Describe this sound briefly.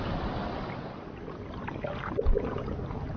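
Paddle strokes in calm water with small splashes and drips and water lapping against an inflatable paddleboard.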